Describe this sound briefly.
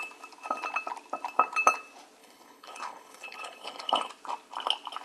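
Border collie eating from a ceramic bowl: repeated sharp clinks of food and teeth against the bowl, each with a brief ring.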